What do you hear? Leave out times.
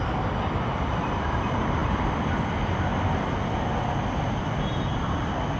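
Steady outdoor urban background noise: a low rumble with an even hiss over it.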